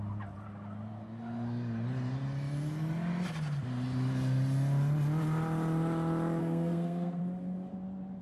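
Nissan S13 Silvia engine revving hard as the car is driven around a track, its pitch climbing, dropping sharply about three seconds in, then climbing and holding, loudest in the second half, with tyres squealing through the hardest part.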